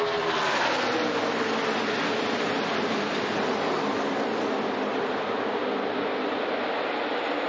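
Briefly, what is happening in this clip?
A pack of NASCAR Cup Series V8 stock cars racing at full throttle, many engine notes layered together.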